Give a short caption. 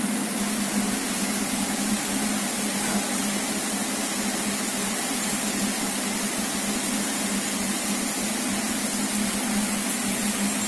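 Heavy downpour: a steady, even hiss of rain.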